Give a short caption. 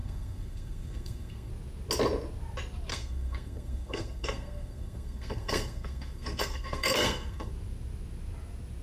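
Stainless steel bolts, washers and a metal mounting bracket clinking and clattering as they are handled and fitted, in scattered bursts.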